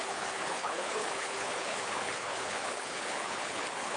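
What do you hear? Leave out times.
Heavy rain falling steadily onto a flooded street.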